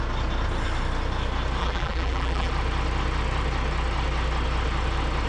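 Caterpillar 3406E inline-six diesel of a Kenworth T2000 idling steadily, heard from inside the cab.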